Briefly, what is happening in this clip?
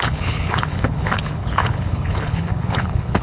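Slow, uneven footsteps crunching on a gravel road.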